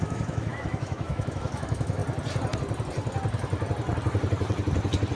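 A small motorcycle engine running nearby with a fast, even low putter that gets a little louder after the middle, and a couple of brief clicks on top.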